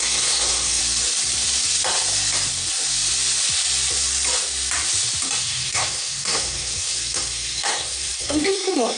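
Chopped onions, tomatoes and garlic sizzling in oil and butter in a kadhai, stirred with a spatula that scrapes the pan and knocks against it several times.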